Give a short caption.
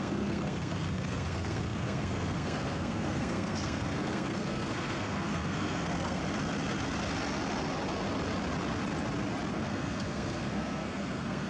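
Sakai ER501F road milling machine grinding off the old asphalt surface: a loud, steady diesel drone and rumble with a dense hiss from the cutting work.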